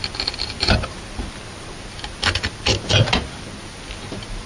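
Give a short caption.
Kitchen knife opening a small pale chub along its back on a cutting board: faint scraping of the blade through the fish.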